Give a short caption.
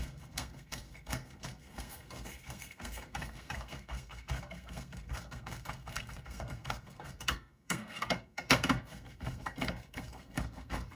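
Screwdriver turning out the screws of a CPU cooler heatsink in a small desktop PC's metal case: fast light clicking and scraping of the bit in the screw heads, with a few louder knocks against the case.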